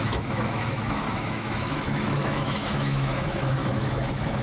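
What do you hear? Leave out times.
Street traffic noise: a steady rumble of passing cars and engines, with faint voices in the background.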